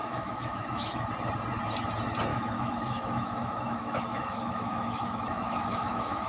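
WDG4G diesel-electric locomotive's engine running steadily as it moves slowly with flat wagons during shunting: a low hum with a steady whine above it and a few faint clicks, growing slightly louder.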